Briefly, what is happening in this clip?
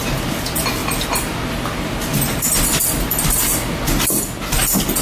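Metal forks clinking and scraping against a ceramic salad bowl and plate in irregular sharp clicks, with a few short, low, whine-like sliding sounds now and then.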